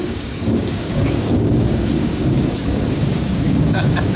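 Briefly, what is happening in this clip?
Thunderstorm.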